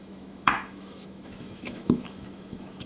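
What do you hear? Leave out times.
A metal blending fork clinking and scraping against a glass mixing bowl as eggs are worked into flour and butter.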